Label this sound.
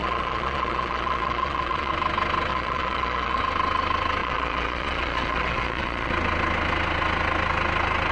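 tractor engine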